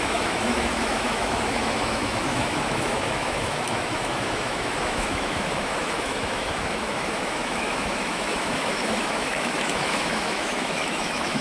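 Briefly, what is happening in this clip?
Shallow river rushing steadily over small cascades through a narrow rock channel.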